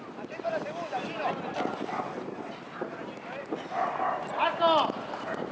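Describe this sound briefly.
People's voices calling out at a football match.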